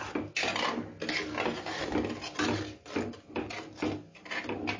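A metal spoon stirring sago and milk in a stainless-steel Healux pan, scraping and clinking against the pan's bottom and sides in repeated irregular strokes.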